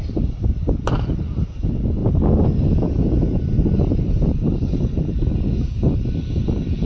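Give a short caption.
Loud, steady, low rumbling noise of wind buffeting the microphone outdoors, with a few faint short knocks.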